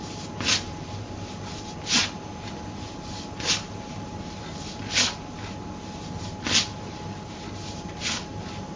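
Fingertips rubbing butter into flour in a plastic mixing bowl: the rubbing-in stage of scone dough, heard as six rustling swishes of flour crumbs, about one every second and a half.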